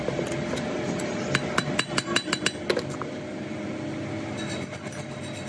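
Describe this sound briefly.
Hammer striking the steel yoke of a truck drive shaft's universal cross joint: sharp metal-on-metal blows in irregular clusters, over a steady low hum.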